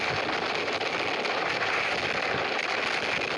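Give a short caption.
Mil Mi-26 heavy-lift helicopter flying low overhead after take-off: its twin turboshaft engines and big eight-blade rotor make a loud, steady, rough rushing noise with a crackling edge.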